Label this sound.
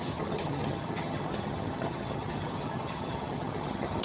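spinning pen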